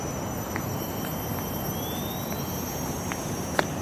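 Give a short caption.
Outdoor ambience.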